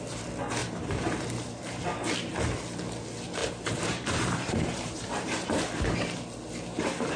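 Gloved hands kneading and folding soft, sticky, oiled yeast dough in a plastic basin: faint, irregular squelches and soft slaps.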